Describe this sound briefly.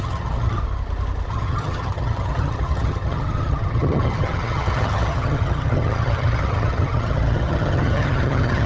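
Honda Africa Twin's twin-cylinder engine running steadily as the motorcycle rides a dirt farm track, under a heavy rumble of wind on the microphone.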